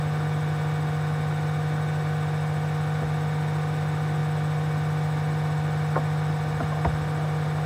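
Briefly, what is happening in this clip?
Steady electrical hum.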